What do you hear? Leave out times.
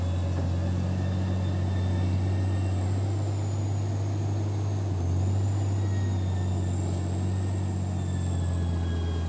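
Caterpillar D6D crawler bulldozer's diesel engine running steadily under load while it pushes soil, with a high whine that rises and falls.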